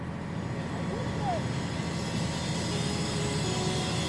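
Steady low rumble and hiss of outdoor ambient noise, with a brief faint sliding tone about one and a half seconds in.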